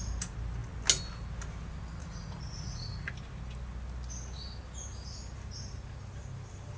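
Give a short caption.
A few sharp clicks of metal brake parts being handled at a drum-brake backing plate.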